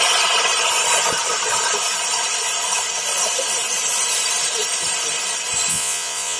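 Narrow-gauge steam tank locomotive Lyd, a 2-6-2T, standing with steam hissing steadily from its front end.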